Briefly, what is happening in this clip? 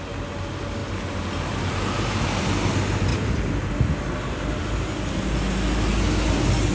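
Isuzu trucks driving past at close range, the engine and road noise building as a loaded truck approaches and goes by.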